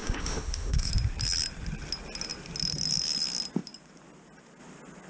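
Spinning reel whirring in short spells while a fish is on the line, after knocks and rumble from gloved hands handling the rod.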